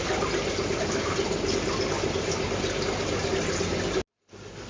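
Steady bubbling and water noise from aquarium aeration and filtration, with a faint steady hum. It cuts off abruptly about four seconds in.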